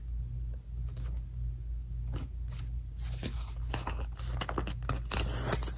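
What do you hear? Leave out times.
Paper planner sticker strips being peeled off their backing sheet and the sticker sheet handled: scattered small clicks.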